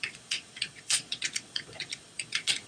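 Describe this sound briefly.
Computer keyboard being typed on.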